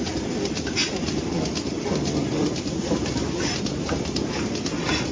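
Milking machinery running in a milking parlour: a steady drone with scattered clicking and short hisses of air as a milking cluster's teat cups are handled and put on a cow's udder.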